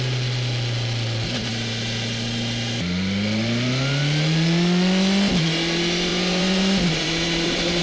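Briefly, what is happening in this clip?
BMW S1000XR's inline-four engine under way, running at a steady note for long stretches.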